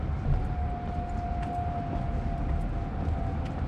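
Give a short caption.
City street ambience: a steady low rumble of traffic with a high, slightly wavering whine held over it from an unseen source, and a few faint ticks.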